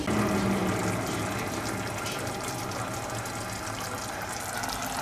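Steady hiss and bubbling of water boiling under a steamer pot of meatballs.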